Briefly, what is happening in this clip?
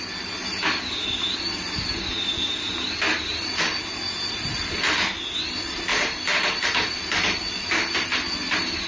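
Small electric motor of a radio-controlled toy whining, its pitch rising and falling over and over as the throttle is worked.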